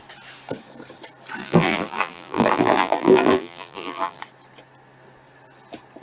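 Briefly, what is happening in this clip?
Sealed, plastic-wrapped trading-card boxes being handled and stacked on a table: scattered light taps, scrapes and rustles of cardboard and wrap.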